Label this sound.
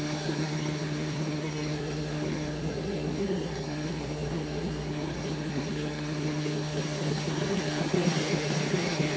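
machine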